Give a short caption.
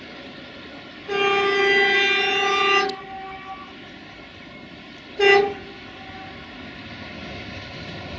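Diesel multiple unit sounding its horn.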